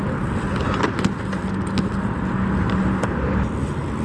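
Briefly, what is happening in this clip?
BMX bike tyres rolling on skatepark concrete, with rattles and knocks from the bike.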